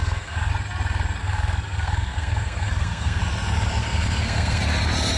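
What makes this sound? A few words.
tractor engine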